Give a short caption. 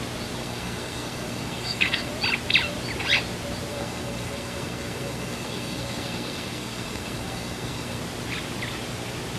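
Wild bird calls.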